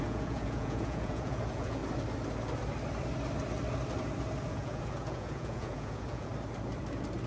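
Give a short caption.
New Holland TR89 combine harvester running with its threshing drives engaged: a steady drone of engine, belts and spinning shafts, run up for a pre-harvest check.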